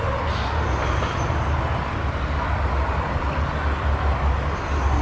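Steady low rumble of outdoor background noise, with a faint high whistle heard twice.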